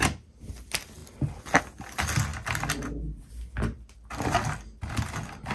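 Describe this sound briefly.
Cardboard board-game tokens clattering and clicking against each other as they are settled by hand into a compartment of a box insert. It is an irregular run of many small clicks and rustles.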